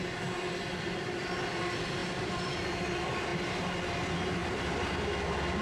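Indian Pacific stainless-steel passenger carriages rolling past on a curve, a steady noise of steel wheels on rail, with the end of the train going by near the end. A low rumble builds from about halfway.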